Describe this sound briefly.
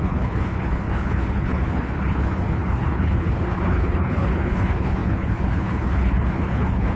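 Outdoor city background noise: a steady low rumble with a faint hum.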